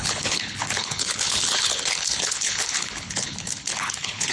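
Foil wrapper of a Panini Donruss Optic basketball card pack crinkling steadily as hands turn it over and begin to open it.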